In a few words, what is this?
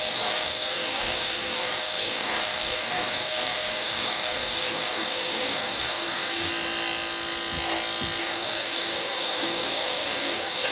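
hair clippers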